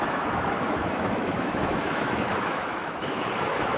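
Steady rushing noise of machinery running in a sheet-metal workshop, with a brief dip about three seconds in.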